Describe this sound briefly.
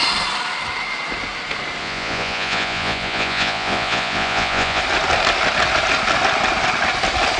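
Lego 9V train running along its track: a steady motor whine over a continuous rattle of wheels on the rails.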